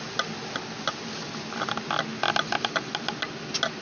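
Irregular sharp clicks inside a moving car's cabin, a few at first and then a quick run of them about two to four seconds in, over the faint steady hum of the car driving.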